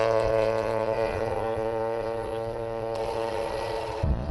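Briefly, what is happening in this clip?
Small propeller engine of a target drone running at full power on its rail launcher, a steady buzzing drone.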